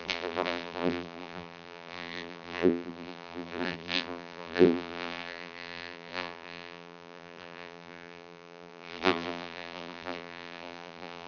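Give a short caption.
Short, irregular sounds of people moving close by in a small room: rustling and scuffing, with hard breathing.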